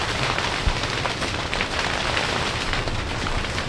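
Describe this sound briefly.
Rain falling on the canvas roof of a wall tent, heard from inside as a steady hiss sprinkled with small ticks.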